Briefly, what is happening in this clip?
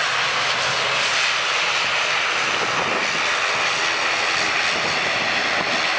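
Jet airliner engines: a Boeing 787-8 at takeoff thrust rolling down the runway and climbing away, with a Boeing 737-800's engines running at taxi power close by. A loud, steady jet roar.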